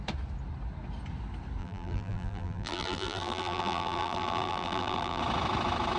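Rover 75's 2.0-litre four-cylinder BMW-built diesel engine is turned over on the key and runs loudly for about four seconds, starting about two and a half seconds in, then stops abruptly. The noise is the sign of a catastrophic engine failure that the AA patrol puts down to the crankshaft.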